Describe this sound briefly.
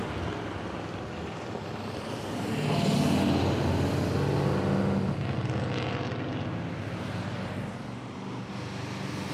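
Big-block V8 engines of 1963 Ford Galaxie 500 race cars, Ford 427 (7.0-litre), driving by on a winding climb. They accelerate and ease off several times.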